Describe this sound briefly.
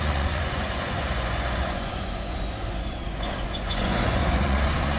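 Mack tractor's diesel engine pulling away and growing louder.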